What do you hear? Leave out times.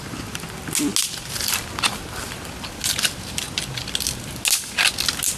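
Dead tree branch being broken by hand, its dry twigs snapping in a series of sharp cracks over a light rustle of wood and leaves.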